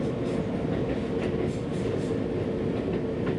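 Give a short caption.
Seibu Railway electric commuter train running at speed, heard from inside the car.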